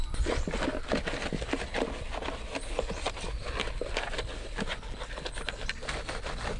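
A soapy sponge and wet hands scrubbing the plastic body panels of a TVS Wego scooter: a quick, irregular run of short rubbing strokes over a steady low hum.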